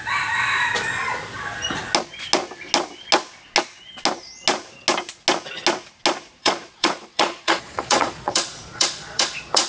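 Hammer driving a nail into an old wooden board: a steady run of sharp blows, about two and a half a second, starting about one and a half seconds in and stopping just before the end.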